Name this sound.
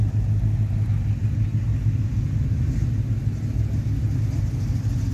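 car engine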